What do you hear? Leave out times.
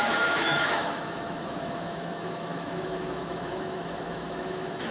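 Large 5-axis bridge gantry milling machine running.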